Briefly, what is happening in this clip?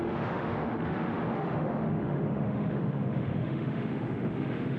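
Propeller warplane engines running loud and steady.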